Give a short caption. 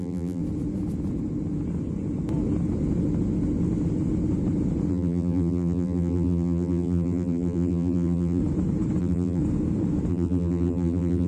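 Steady jet engine and airflow noise inside the cabin of a Boeing 737 airliner in its climb, a heavy, even rumble.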